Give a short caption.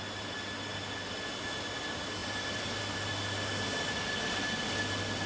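Shinkansen train running through the station.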